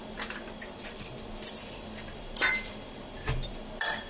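Light clicks and taps of kitchen utensils and containers being handled on a counter: a spoon, a glass bowl and small steel bowls, with one sharper click about three and a half seconds in.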